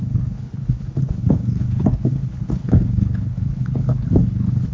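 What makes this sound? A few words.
cat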